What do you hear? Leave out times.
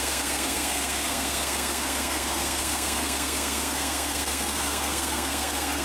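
Sonalika tractor's diesel engine running steadily under load while it drives a paddy thresher, with the thresher drum beating paddy straw. The sound is a continuous low engine drone with a steady machine rush over it.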